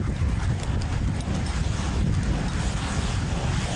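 Wind rushing over a handheld phone's microphone, a steady noise with a heavy low rumble.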